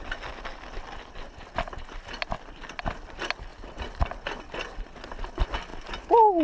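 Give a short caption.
Raleigh Ascent mountain bike rattling and clattering over a rocky dirt track: a steady run of sharp clicks and knocks from the frame and drivetrain, with a low rumble from the tyres.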